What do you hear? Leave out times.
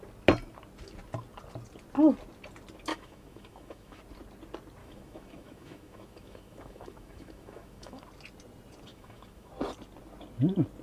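Close-miked eating: chewing and lip smacking on squid adobo and stuffed tilapia eaten by hand.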